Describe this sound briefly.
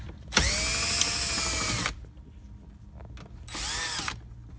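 Cordless drill backing out the 7 mm screws that hold a dashboard panel.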